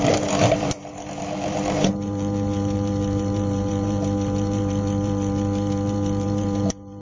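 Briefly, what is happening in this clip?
NSM GP minibox jukebox's record-changing mechanism running.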